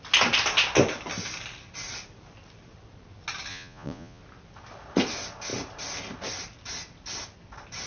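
Aerosol spray-paint can sprayed in short hissing bursts: a few spaced ones, then about two a second from around four and a half seconds in, with a couple of light knocks.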